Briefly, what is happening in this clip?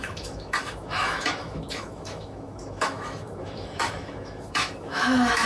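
People eating pani puri.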